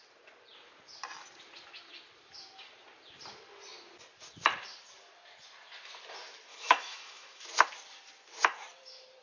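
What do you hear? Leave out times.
Chef's knife cutting onions on a wooden cutting board.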